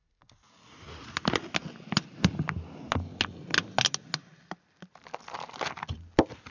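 Thin plastic film lid crackling as it is peeled off a microwaveable instant rice tray, with many sharp crinkles over a few seconds. Near the end come a few sharp taps as the upturned plastic tray is knocked against a bowl to release the rice.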